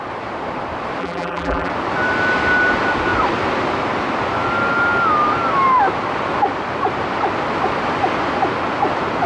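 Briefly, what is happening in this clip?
Rocky Mountain bull elk bugling.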